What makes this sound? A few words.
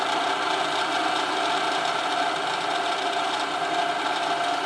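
machine press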